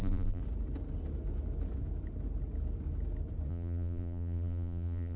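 Steady low rumble of a car driving along a city street: road and engine noise.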